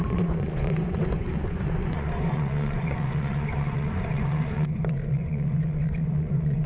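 Heavy wind buffeting and road rumble on a racing bike's onboard camera microphone as it rides in the peloton, a dense low roar with a steady low hum under it. The sound shifts abruptly twice, at about two and four and a half seconds in.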